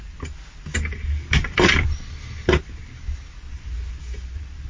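Several small clicks and knocks of metal pen kit parts being handled and pressed together in a homemade wooden pen press, most of them in the first three seconds, over a faint steady low hum.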